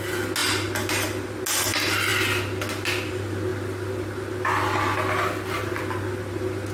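Metal spoon scraping and clinking against a stainless-steel pan as thick gravy is stirred, in several separate strokes, the loudest knock about one and a half seconds in and a longer scrape near the middle. A steady low hum runs underneath.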